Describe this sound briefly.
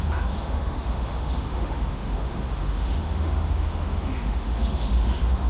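Outdoor ambience: a steady low rumble with small birds chirping now and then.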